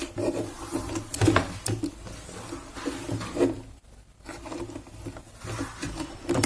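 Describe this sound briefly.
Hands scratching and rubbing at wires and plastic connectors inside an open wooden subwoofer cabinet. The rustle is continuous, broken by small clicks and a few sharper knocks.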